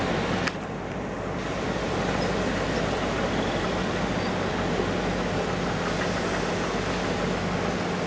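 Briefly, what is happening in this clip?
Diesel dump truck engine running steadily with a constant hum while its hydraulic hoist raises a box loaded with rip-rap boulders.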